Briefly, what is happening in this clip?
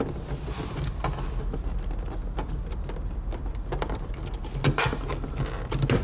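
Scattered metal-and-plastic clicks and knocks as a 10mm socket on an extension undoes a Nissan Qashqai's inside door handle and the handle unit is worked free of the bare door frame.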